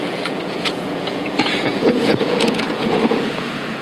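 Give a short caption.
Vehicle engine idling steadily, heard inside the cab.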